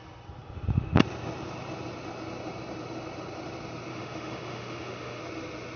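A few low bumps and a sharp click about a second in, then a steady mechanical hum that carries on.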